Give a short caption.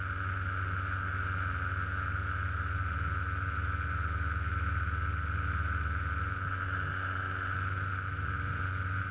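Paramotor engine and propeller running steadily in flight: a constant drone with a steady high whine over it, unchanging throughout.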